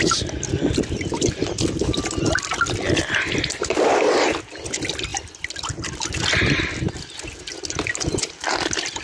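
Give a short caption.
Water sloshing and dripping in a bait bucket as live yellowtail scad are handled and lifted out of it.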